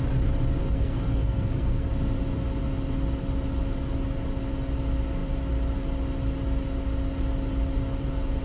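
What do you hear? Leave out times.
Steady low rumbling drone of a ferry's engines heard on board, with a constant hum over it.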